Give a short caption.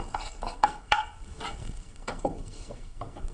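A metal spoon clinking and scraping against a wooden bowl and an aluminium pot, transferring king chili chutney.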